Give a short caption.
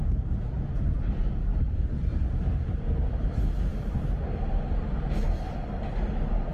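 TTC Line 2 subway train (T1 car) running at speed, heard from inside the car: a steady low rumble of wheels on rail, with a few sharp clacks as the wheels pass rail joints.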